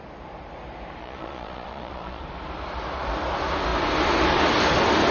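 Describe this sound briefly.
Shinkansen bullet train passing through the station at high speed without stopping.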